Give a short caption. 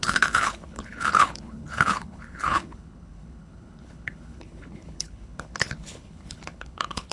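Close-miked eating of sugar-coated rainbow jelly candy discs: repeated crunchy bites and chewing, the sugar crust crackling.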